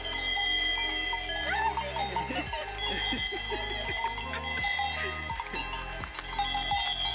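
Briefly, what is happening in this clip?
Several cowbells on the necks of a small herd of cows clanking and ringing continuously, overlapping one another as the cows jostle and walk along the trail.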